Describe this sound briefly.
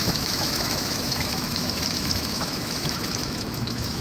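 Breaded white trout fillets frying in hot oil in a cast-iron skillet: a steady sizzle with fine crackling.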